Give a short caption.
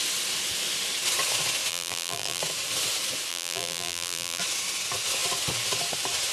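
Shredded cabbage and carrots sizzling as they fry in a pot.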